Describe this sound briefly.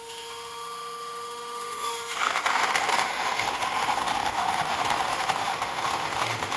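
Portable cup blender: a couple of button clicks.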